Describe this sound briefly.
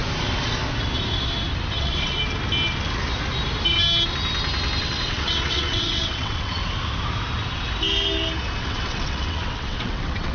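Congested city street traffic: auto-rickshaw, scooter and car engines running steadily at low speed, with several short horn honks scattered throughout.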